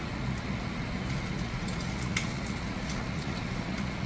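A person chewing a mouthful of biscuit, with a few faint soft clicks of the mouth over a steady low room hum.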